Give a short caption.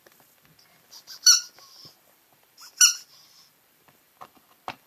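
Rubber squeaky pig toy squeezed again and again, giving about fourteen short, high-pitched squeaks at irregular gaps.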